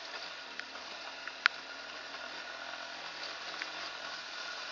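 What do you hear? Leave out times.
Hartford VR150's 150cc single-cylinder air-cooled engine running steadily at low speed on a rough dirt track, heard faintly.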